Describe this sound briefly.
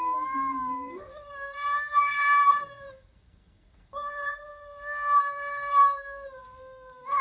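Siamese cat yowling in long, drawn-out, wavering cries, four in a row with short breaks between them. It is a territorial threat at a stray cat on the other side of a glass door.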